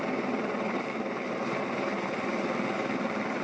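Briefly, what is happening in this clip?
Helicopter hovering low overhead with a load slung on a long line: loud, steady rotor and turbine noise that does not let up.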